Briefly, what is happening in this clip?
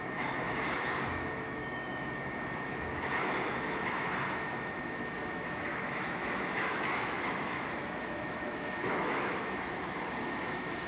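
Automatic foundry casting conveyor line running: a steady, dense machine rumble with a constant high whine.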